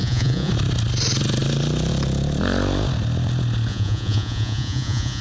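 KTM 525 SX motocross bike's single-cylinder four-stroke engine idling steadily, with one quick throttle blip about halfway through.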